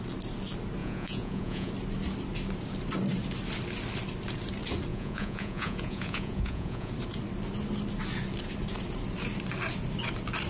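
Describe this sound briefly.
Foam 3D puzzle pieces scraping and rubbing as they are handled and pressed into place.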